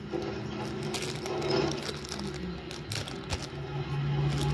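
Small plastic packet crinkling and rustling as it is handled and opened, with a few sharp clicks, over a low steady hum.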